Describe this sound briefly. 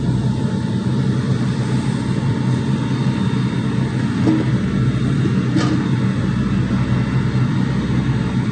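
Engine of a railroad-tie grapple loader running steadily with a low hum, with a few sharp knocks now and then.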